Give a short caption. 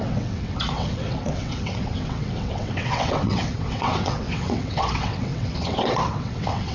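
Siberian husky licking and chewing watermelon flesh from a hollowed half rind: irregular smacking and mouth clicks.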